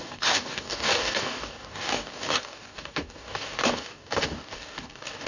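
Packing paper and wrapping in a cardboard box crinkling and rustling in irregular bursts as it is handled and pulled about.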